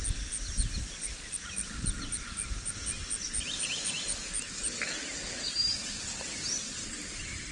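Outdoor ambience: an uneven low rumble of wind on the microphone that swells several times, with faint, scattered bird chirps.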